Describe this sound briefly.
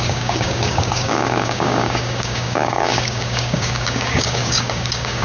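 Two-week-old puppies whimpering and whining.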